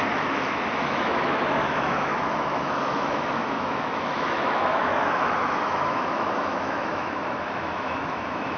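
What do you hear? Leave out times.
Road noise of a slow convoy of hearses and police motorcycles on a motorway.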